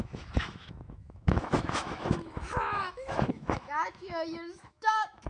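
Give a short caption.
A child's high-pitched squeals and playful vocal noises without clear words.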